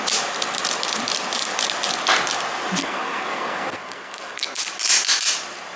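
Crinkling and rustling of cake packaging being handled and peeled open, with many small clicks and taps, busiest at the start and again near the end.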